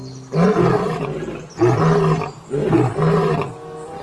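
Male lion roaring: a run of about six short, loud roars, less than a second apart.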